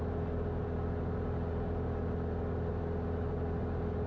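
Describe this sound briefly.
Single piston engine and propeller of a Grumman American AA-5 light aircraft droning steadily in level cruise, heard from the cabin: a constant low hum with a couple of steady higher tones above it and no change in power.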